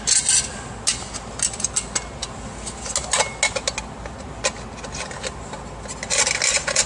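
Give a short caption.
Stainless sheet-metal coupling guards being fitted onto a Grundfos CR pump and screwed in place: irregular metallic clicks, taps and light scrapes.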